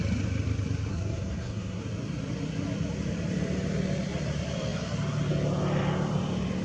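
A motor vehicle engine running steadily as a low hum, swelling briefly around five and a half seconds in.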